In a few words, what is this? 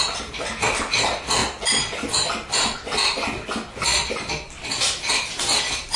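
dog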